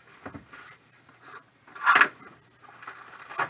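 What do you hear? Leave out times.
Cardboard trading-card hobby box being opened by hand and its foil card packs pulled out and set down in stacks: a string of short rustles, crinkles and taps.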